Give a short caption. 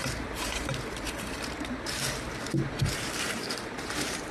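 A metal spoon and a metal plate knocking against a glass bowl as toasted flatbread pieces are tipped into yogurt and stirred.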